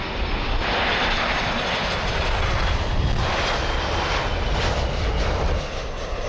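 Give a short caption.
Boeing 737-800's CFM56-7B turbofan engines passing low overhead on final approach with the landing gear down.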